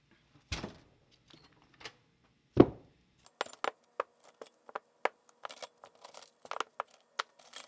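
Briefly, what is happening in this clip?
Rusty steel floor-jack parts being taken from an aluminium strainer basket and set down on a towel.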